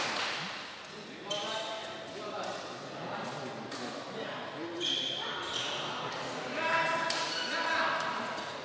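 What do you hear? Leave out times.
Badminton doubles rally on an indoor court: repeated sharp racket strikes on the shuttlecock, short high shoe squeaks on the court mat, and voices of players and onlookers in a large hall.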